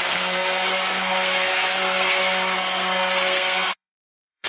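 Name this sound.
power tools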